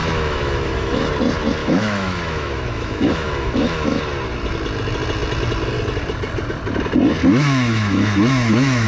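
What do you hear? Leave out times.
Dirt bike engine running under the rider, its pitch rising and falling over and over as the throttle is worked and gears change.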